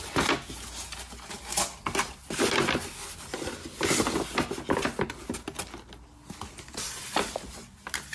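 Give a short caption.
Handling noise from a brown paper shopping bag and the things taken out of it.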